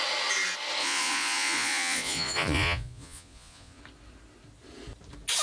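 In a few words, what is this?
angle grinder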